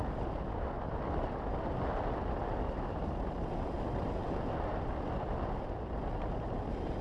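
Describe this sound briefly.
Wind rushing over the microphone of a camera mounted on a hang glider in flight: a steady, loud, deep rush of airflow with no breaks.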